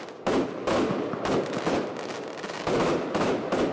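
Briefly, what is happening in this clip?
Lesli Dark Water compound firework battery firing in quick sequence: repeated launch reports and shell bursts with long runs of rapid popping and crackling, broken by brief lulls.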